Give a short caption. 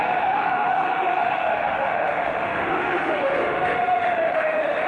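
A handball bouncing on a wooden sports-hall floor during play, amid indistinct shouting voices in a large, echoing hall.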